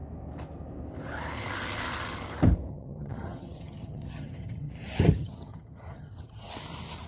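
RC car's tyres scrabbling and skidding on concrete in several short scraping bursts, with two dull thumps, about two and a half and five seconds in.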